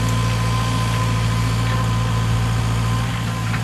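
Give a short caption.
Sany SY50U mini excavator's diesel engine running steadily as the machine works, its hum swelling and easing a little with the load.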